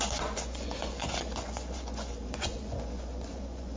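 Playing cards of the Express railroad card game being handled: a quick run of sharp flicks and snaps in the first half second as a hand is picked up and spread, then a few scattered soft clicks as cards slide against each other.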